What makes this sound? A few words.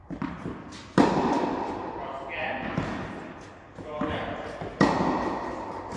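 tennis ball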